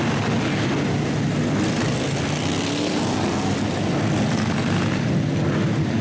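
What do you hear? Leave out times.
Several motorcycles racing, their engines revving up and easing off again and again in overlapping rising and falling waves.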